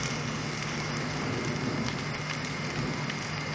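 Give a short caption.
Steady hiss and patter of a fire hose's water jet spraying onto a burning portable cabin, with small crackles from the fire and a steady low hum underneath.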